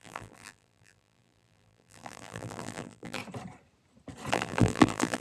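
A cardboard box being handled and turned: it scrapes and rubs. There is a short quiet gap about half a second in, and the knocks and rubbing get louder in the last second or so.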